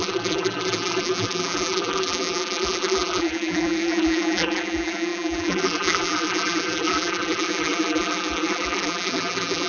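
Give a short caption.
Large canister wet/dry vacuum running steadily, its motor humming while sanding dust is sucked up from the hardwood floor through a long hose.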